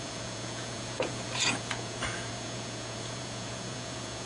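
A few small clicks and taps from handling a slot car motor and soldering iron while tinning the armature shaft, about a second and two seconds in, over a steady low hum.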